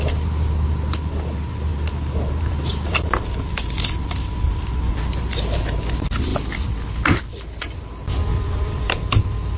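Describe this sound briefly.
Light metal clicks and clinks from a thin wire lamp guard being worked free of its metal collar by gloved hands.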